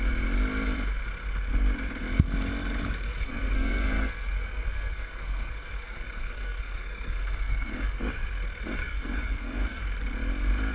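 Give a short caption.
Dirt bike engine running at low speed, its revs rising and falling again and again with the throttle, heard from on the bike.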